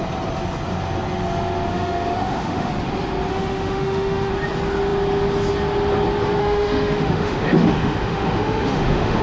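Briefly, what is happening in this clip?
JR Central 313 series electric motor car's traction motors and inverter whining under the floor, the tones climbing slowly in pitch as the train picks up speed after leaving a station.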